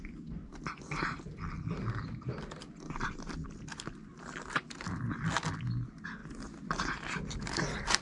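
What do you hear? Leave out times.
Cats eating wet cat food at close range: a dense run of chewing, smacking and lapping clicks.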